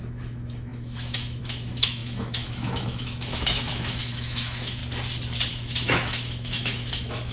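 Dogs' claws clicking and tapping irregularly on a hardwood floor as they walk about, over a steady low hum.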